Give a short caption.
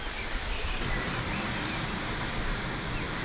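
Birds chirping over a quiet background.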